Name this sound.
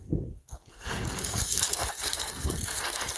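gravel pouring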